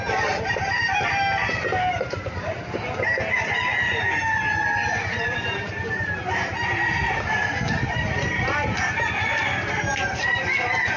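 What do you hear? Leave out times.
Chickens clucking and calling throughout, with occasional light clicks as metal motor parts are handled.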